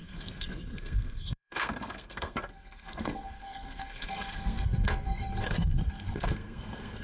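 Dry firewood sticks knocking and clattering as they are dropped and laid on bare earth: several separate knocks a second or so apart, starting about one and a half seconds in. Small birds chirp in the background.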